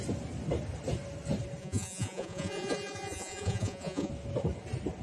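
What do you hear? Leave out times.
Passenger coaches of a departing KAI local train rolling past, their wheels clacking over rail joints, while a level-crossing warning bell rings in short repeated tones.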